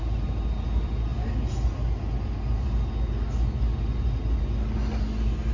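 Steady low rumble of indoor room noise with a faint steady hum, and faint indistinct voices in the background.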